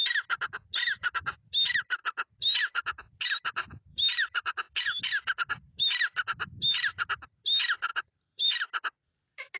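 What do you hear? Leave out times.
Grey francolin calling.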